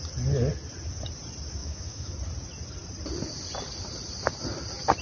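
Cicadas droning steadily in a high pitch, growing louder about three seconds in, with a few faint clicks.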